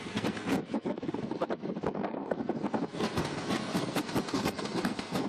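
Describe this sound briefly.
A car moving slowly over a packed-snow road heard through an open window: a dense, rapid, irregular crackle with wind buffeting the microphone.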